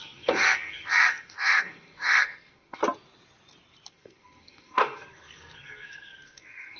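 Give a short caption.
A bird calling in two series.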